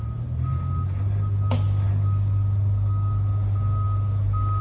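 Garbage truck's reversing alarm beeping steadily, about two beeps a second, over a steady low hum that comes up about a second in. A single sharp click sounds near the middle.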